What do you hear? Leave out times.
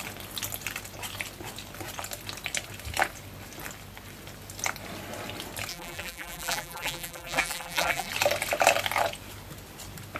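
Wire whisk stirring flour and water into a thin rice-flour batter in a bowl while water is poured in slowly from a measuring jug. Faint, coming and going in bouts, with scattered small clicks.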